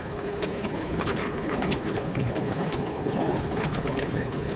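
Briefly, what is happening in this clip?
Amtrak Coast Starlight passenger train running along the track, heard from inside the car: a steady rumble with scattered clicks and knocks from the wheels and car.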